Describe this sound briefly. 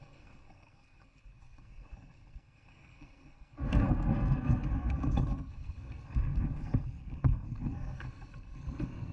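Ocean Kayak Trident 13 sit-on-top kayak being paddled across calm sea, with water sloshing and splashing at the hull and some wind on the microphone.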